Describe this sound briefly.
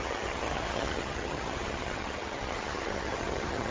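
Small surf waves breaking and washing up a sandy beach, a steady loud rush, with wind rumbling on the microphone.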